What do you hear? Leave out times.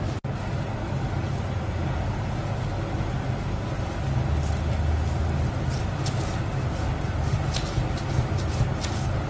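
A large knife cutting through a block of raw fat on a marble counter, with scattered knocks and clicks as the blade meets the stone.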